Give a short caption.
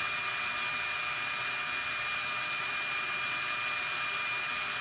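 InfinitiPRO hair dryer running on its low setting.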